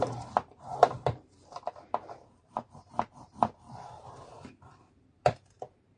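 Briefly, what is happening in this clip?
A plastic folder tool scoring fold lines into cardstock on a grooved scoring board: several short, scratchy drags of the tool along the groove, with small clicks and taps as the card and tool are set in place between strokes.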